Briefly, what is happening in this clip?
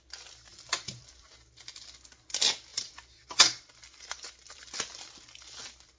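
Hands opening a cardboard box and pulling a drone battery out of its plastic sleeve.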